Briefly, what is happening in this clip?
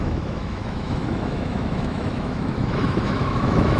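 Wind rushing and buffeting over the microphone of a moving vehicle, over steady engine and road noise.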